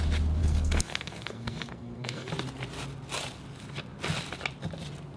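Plastic wrap faintly crinkling and rustling in the hands as small car badges are wrapped in it, with scattered soft clicks. A low hum stops about half a second in.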